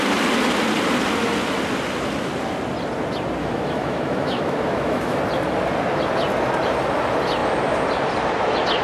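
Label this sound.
ambient noise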